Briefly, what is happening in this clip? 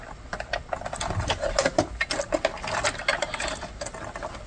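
Plastic parts of a Lionel Superliner passenger car clicking, rattling and scraping as it is worked apart by hand, with a handful of sharp clicks scattered through.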